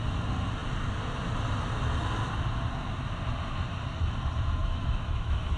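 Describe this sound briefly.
Yamaha WR250R dual-sport motorcycle's single-cylinder four-stroke engine running under way, heard as a loud, steady drone with no break.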